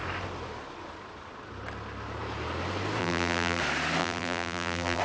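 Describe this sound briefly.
Land Rover Discovery engine revving up and down again and again as it drives through deep mud, over a loud rush of spinning tyres and churned mud.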